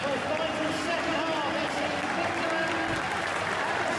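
Stadium crowd noise: many voices talking and calling at once, with scattered clapping, as the players come out.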